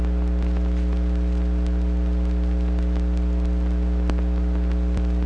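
Steady electrical hum from a 16mm film print's soundtrack, starting abruptly, with light hiss and scattered clicks and pops, one sharper click a little after halfway.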